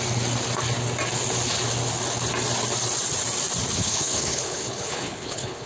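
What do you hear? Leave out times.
Garlic, onion and ginger sizzling in hot oil in a stainless steel pot, stirred with a wooden spatula that clicks and scrapes against the metal.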